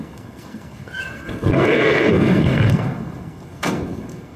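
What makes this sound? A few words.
horse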